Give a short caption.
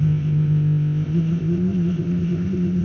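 Motorcycle engine running under way, its pitch rising and falling gently with the throttle through the bends.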